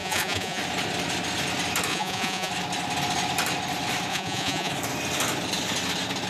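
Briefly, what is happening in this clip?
Woven rice bag five-colour printing machine running: a steady mechanical hum and clatter.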